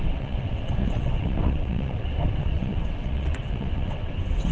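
Passenger train under way, heard from inside the carriage: a steady low rumble of wheels on the rails.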